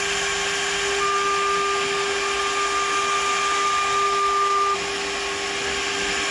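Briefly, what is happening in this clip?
DMC2 CNC mill's spindle running with a steady whine while a chamfer mill cuts the edges of a 6061-T6 aluminium part. A higher cutting tone comes and goes several times as the tool engages the metal.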